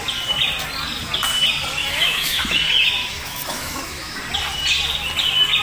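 Birds chirping in short, high-pitched phrases repeated every second or so, with faint voices in the background.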